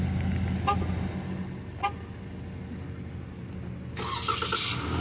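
Car engine running with a steady low rumble. Two short sharp clicks come about a second apart, and a loud rushing hiss starts about four seconds in.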